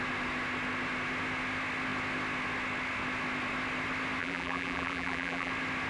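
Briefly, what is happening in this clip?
Quadcopter's electric motors still running at a steady speed while the craft lies crashed in the grass: a loud, unchanging hum with a whine above it.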